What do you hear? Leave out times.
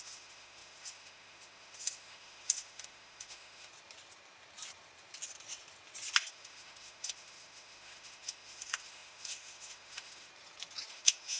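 Small sheet of origami paper crinkling and crackling between the fingers as it is folded and pressed into creases: faint, irregular clicks and rustles.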